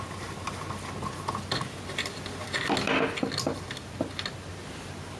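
Light metallic clicks and scrapes of a screwdriver working the small screws of a circuit board inside a metal case. A louder clatter comes about two and a half seconds in, as the screwdriver is put down.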